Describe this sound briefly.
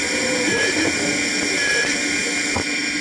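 Chinese mini lathe running steadily, its motor whining with a hiss, as the cutting tool chamfers the front edge of the spinning workpiece. A few faint short squeals come from the cut.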